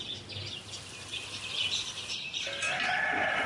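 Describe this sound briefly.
Birds chirping in the background.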